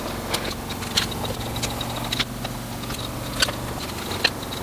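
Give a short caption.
Prismacolor colored pencil scratching faintly on sketchbook paper, broken by about six sharp clicks as pencils are tapped and handled.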